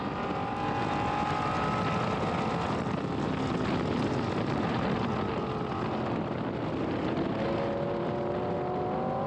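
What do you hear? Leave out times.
1966 Corvette race car's V8 engine heard from inside the open cockpit at racing speed, its note repeatedly climbing in pitch under acceleration and dropping sharply on lifts and gear changes.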